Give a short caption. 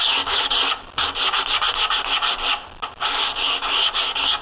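Hand sanding the rounded edge of a wooden board, rubbed rapidly back and forth in a continuous scratchy rasp that stops briefly a few times.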